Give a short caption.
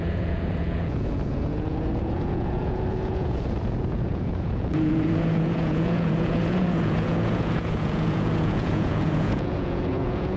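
Side-by-side UTV engine running under way, heard from on board.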